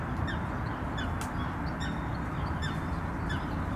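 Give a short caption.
Small birds chirping and calling again and again over a steady rush of wind on the microphone.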